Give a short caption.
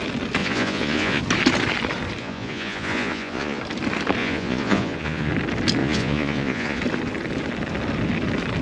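Nukeproof Mega 275 mountain bike ridden over a rough gravel trail: a steady crackle of tyres on loose stones, with many small clicks and rattles.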